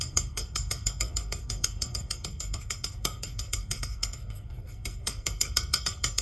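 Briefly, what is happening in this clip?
Metal palette knife scraping, smearing and tapping through thick paint on a smooth surface: a dense run of quick, sticky scratches and clicks, broken by a few short pauses.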